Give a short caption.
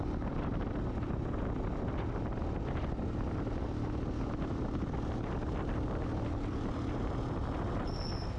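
A motor vehicle on the move: steady engine hum with road noise.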